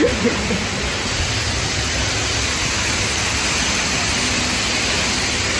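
Steady rush of a forest waterfall's falling water, an even hiss with no breaks.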